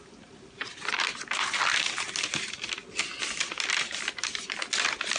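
Paper and plastic crinkling and rustling as a printed inventory sheet is handled and pressed flat beside small plastic bags of diamond-painting drills. It starts about a second in and goes on as an irregular run of crackles.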